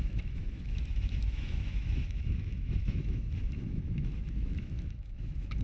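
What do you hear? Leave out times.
Wind rushing over an action camera's microphone during a snowboard run, with the hiss and scrape of the board sliding through snow.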